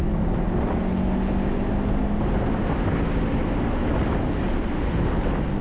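Subaru WRX STI's turbocharged flat-four engine running hard at track speed, a steady note that rises slightly about a second in, under heavy wind rush on the microphone.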